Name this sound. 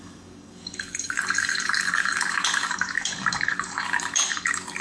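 liquid pouring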